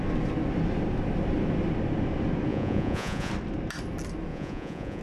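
Steady loud roar of the gas-powered insulation vacuum running, with a few short bursts of plastic garbage bag rustling about three to four seconds in. The roar fades away near the end.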